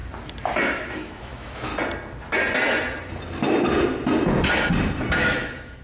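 An adjustable weight bench (Rep AB-3100) is tipped upright and hung on a metal wall mount, giving a run of metal clanks and thuds. The loudest cluster comes about three to five seconds in.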